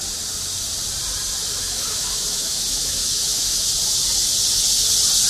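Outdoor alley ambience dominated by a steady high-pitched hiss that grows gradually louder, over a low rumble and faint distant voices.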